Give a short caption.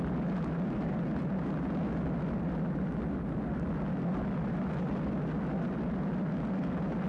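Space Shuttle Columbia's three liquid-hydrogen main engines firing together in a static test on the launch pad.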